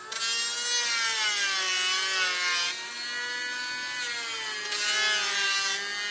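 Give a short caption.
Handheld electric power tool working wood: a steady motor whine that sags and recovers in pitch as it is loaded.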